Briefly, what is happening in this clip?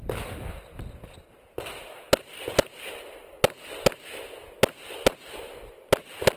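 Semi-automatic pistol firing a fast string of about two dozen shots, many in quick pairs.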